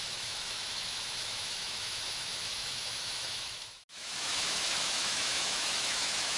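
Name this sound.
waterfall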